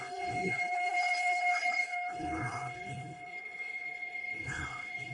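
Improvised phonetic sound poetry: short non-verbal vocal sounds into a microphone, coming every one to two seconds, over two steady held tones, a high one and a lower one beneath it.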